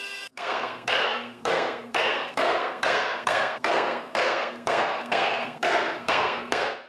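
Brief steady running of the CNC router, cut off abruptly, then regular sharp taps about two a second of a hammer driving a chisel through the small tabs that hold CNC-cut plywood parts in the sheet.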